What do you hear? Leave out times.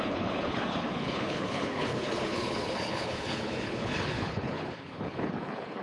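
Twin-turbofan jet airliner (Airbus A320neo family) climbing out at takeoff thrust.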